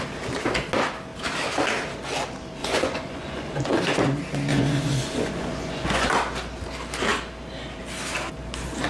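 Cardboard pizza and side-order boxes being handled and opened: lids flipped open and boxes set down on a table, with scattered knocks and paper rustles.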